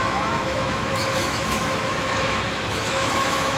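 Amusement-park flat ride with spinning, tilting arms running: a steady mechanical hum under a continuous rush of noise, with people's voices mixed in.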